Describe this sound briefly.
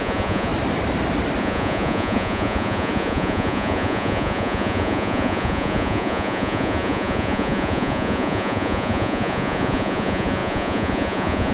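Iguazu Falls: a large waterfall's heavy, unbroken rush of falling water, loud and steady throughout.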